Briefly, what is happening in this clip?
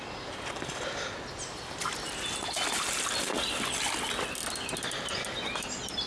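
Small birds chirping in quick repeated high phrases.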